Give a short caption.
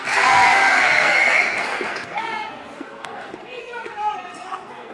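Gymnasium game sound: a basketball bouncing on the hardwood floor amid voices and crowd noise echoing in the hall.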